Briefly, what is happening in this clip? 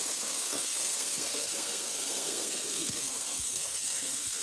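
CNC plasma cutter torch cutting 12-gauge steel plate.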